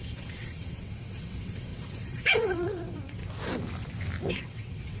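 Boston Terrier puppy giving one short, wavering yelp about two and a half seconds in, as the puppies play-fight; otherwise only a few faint small sounds.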